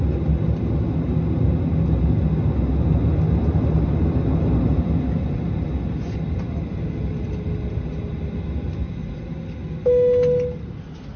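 Inside the cabin of a Boeing 737-700: the low rumble of its CFM56-7B engines winding down, fading steadily after arrival at the gate. About nine and a half seconds in, a short, loud single tone sounds and cuts off.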